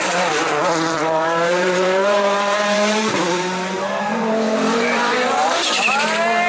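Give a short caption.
Rally cars accelerating hard out of a tight tarmac hairpin, their engines climbing in revs in repeated rising sweeps that drop back at each gear change, with tyres squealing as the cars slide sideways.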